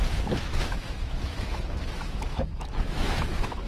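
Plastic trash bag crinkling and rustling in irregular bursts as hands rummage through the clothes inside it.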